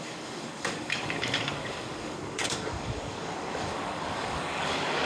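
Footsteps climbing indoor stairs: a few faint taps and clicks, with two sharp clicks close together about two and a half seconds in, then a soft hiss that slowly grows near the end.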